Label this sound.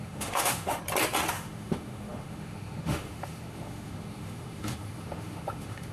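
pot lid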